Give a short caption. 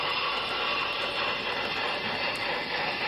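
HO-scale model passenger train running steadily on track: a continuous whirring, rattling rumble of small wheels and mechanism on the rails.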